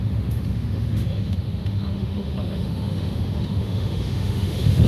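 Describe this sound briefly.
Steady low rumble of street traffic and idling vehicle engines, with wind on the microphone.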